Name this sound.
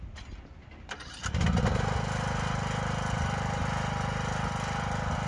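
lawn mower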